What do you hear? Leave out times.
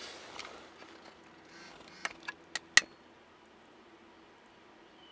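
Hands handling a car's ECU wiring harness and its plastic connector: rustling of the wires and several sharp plastic clicks.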